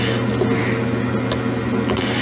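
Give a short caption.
Small metallic ticks and clicks of a soldering iron tip and hand tool against a circuit board during desoldering.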